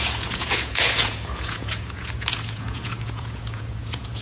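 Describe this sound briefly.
Glitter slime being stretched and pulled apart by hand.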